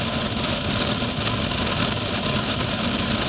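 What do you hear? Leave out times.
Motorcycle engine running at a steady cruise of about 90 km/h, mixed with constant wind rush and road noise.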